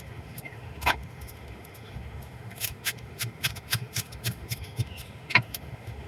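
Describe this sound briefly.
Crisp snapping and crackling of fresh Chinese lettuce leaves being torn apart by hand, a run of small irregular crackles with a few louder sharp knocks. A low steady hum runs underneath.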